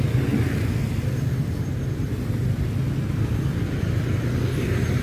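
Steady low rumble of road traffic passing close by.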